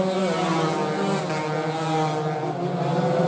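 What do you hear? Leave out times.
Several two-stroke 116 cc underbone racing motorcycles at full throttle, their engine notes overlapping as they race past, each rising in pitch and dropping with gear changes.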